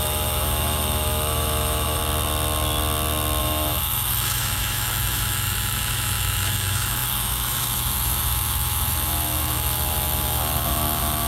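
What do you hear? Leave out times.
Pen-style rotary tattoo machine humming steadily as it runs on practice skin, its tone thinning briefly several times.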